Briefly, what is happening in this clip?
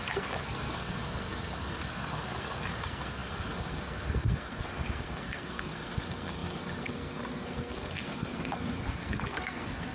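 Small garden-pond waterfall trickling and splashing steadily over rocks.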